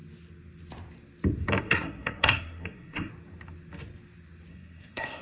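A cluster of sharp knocks and clicks, with a short rustling swish about four and a half seconds in, over a faint steady hum.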